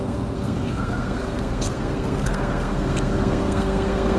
Vulytsya Festyvalʹna, Slavutych, Kyivska oblast, Ukrajina - Workers returning to the housing estate